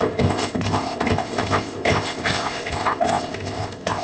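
A wooden spatula stirring and scraping whole dry spices (star anise, a cinnamon stick, coriander seeds, cardamom pods) around a dry metal frying pan, the seeds and pods rattling and scraping across the pan in an irregular run of clicks and scrapes. The spices are being dry-roasted over low heat.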